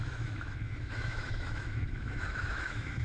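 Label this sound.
skis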